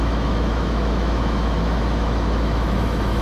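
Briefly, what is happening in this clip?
Cirrus SR20's single piston engine and the airflow running steadily, heard from inside the cockpit in cruise-descent.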